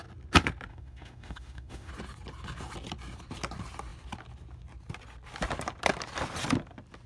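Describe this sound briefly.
Cardboard toy packaging being opened by hand: an end flap is pulled open and the plastic tray worked out, with rustling and scraping of card and plastic. A few sharp snaps stand out.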